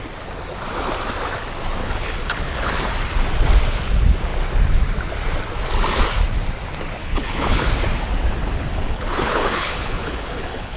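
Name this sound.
waves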